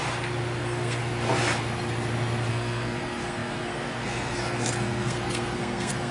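Antique General Electric belt-drive refrigerating machine running: a 1/6 hp GE motor with flywheel and fan turning a welded-case compressor by belt, giving a steady low hum, with a few light clicks in the second half.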